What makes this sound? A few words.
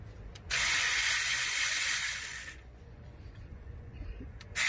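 electric ratchet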